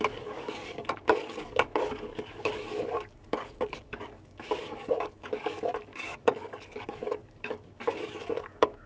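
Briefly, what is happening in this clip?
A steel spoon stirring a thick, wet rice-and-lentil mixture in a pressure cooker pot, with irregular clinks and scrapes as the spoon hits the pot's side and bottom.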